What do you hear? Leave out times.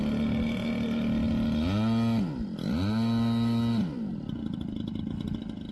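Engine of a large radio-controlled model aeroplane running at a steady high throttle.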